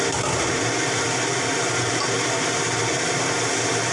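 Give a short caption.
Vegetables sizzling in a hot wok as they are stir-fried, a steady hiss, with a few sharp knocks and scrapes of a wooden spatula against the pan.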